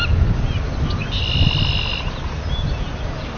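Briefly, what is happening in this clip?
Eagle calling.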